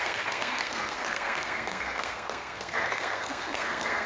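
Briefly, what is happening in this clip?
Guests applauding.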